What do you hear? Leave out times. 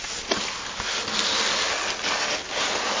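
Close handling of a cardboard shipping box and its tissue-paper packing: tissue paper crinkling and rustling, with light cardboard taps and scrapes.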